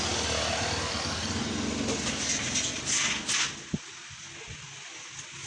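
Steady rumble of a motor vehicle engine running close by. About three seconds in come a few short knocks and a sharp click, and the rumble cuts to a much quieter background.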